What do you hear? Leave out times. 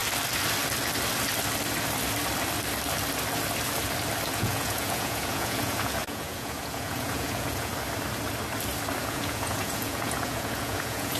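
Batter-coated raw banana slices (valakkai bajji) deep-frying in hot oil: a steady sizzle and crackling bubble of the oil around the batter.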